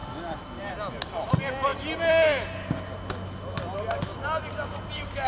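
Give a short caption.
Football players shouting short calls to each other during play, with a few sharp single thuds of the ball being kicked.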